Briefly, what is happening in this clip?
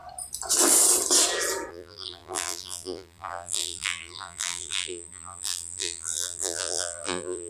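Wet squishing and clicking of spicy Maggi instant noodles being mixed and picked up by hand and with a fork on a plate, along with chewing and lip-smacking mouth sounds.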